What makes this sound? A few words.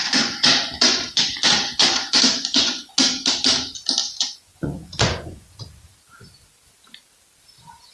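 cat scratching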